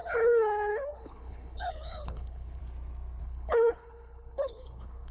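Hunting hound howling: a long, drawn-out howl at the start, a shorter wavering howl about two seconds in, then a sharp short yelp near four seconds and a brief yip just after.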